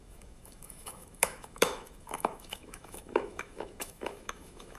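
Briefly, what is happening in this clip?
Close-miked chewing of a mouthful of wet clay paste mixed with sandy clay, with many sharp crunchy clicks and wet mouth sounds.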